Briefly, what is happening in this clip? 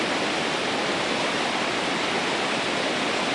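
Devil's Throat (Garganta del Diablo) waterfall at Iguazú Falls.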